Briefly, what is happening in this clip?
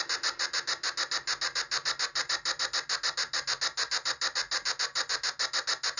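Ghost-hunting spirit-box sweep.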